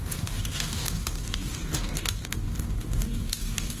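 A heap of dry leaves and palm fronds burning on open ground, crackling and popping irregularly over a steady low rumble.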